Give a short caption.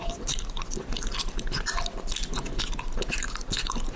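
Close-miked mouth sounds of chewing gummy candy: a dense, continuous run of small clicks and squishes as the gummies are bitten and worked in the mouth.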